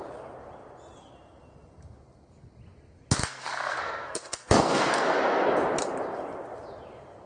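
Two .22 LR rifle shots, a sharp crack about three and a half seconds in and another about a second and a half later. Each is followed by a long fading echo.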